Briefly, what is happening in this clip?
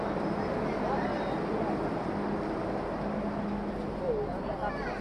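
Steady running noise of a metro train standing at the platform as passengers crowd through its doors into the carriage, with a low hum that comes and goes and faint voices in the crowd.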